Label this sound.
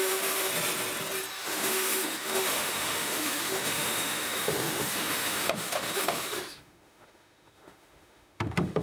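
cordless drill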